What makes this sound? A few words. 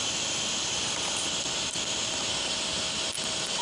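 PCB handling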